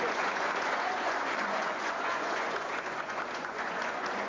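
Large audience applauding, a dense steady clapping of many hands that eases a little near the end.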